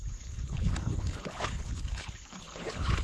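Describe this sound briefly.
Kayak paddle strokes pulling through a thick mat of floating weed, with watery splashes and several sharp knocks of the paddle against the kayak hull over a low rumble.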